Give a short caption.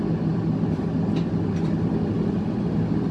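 Steady low hum of a standing train's diesel engine running, slowly growing a little louder.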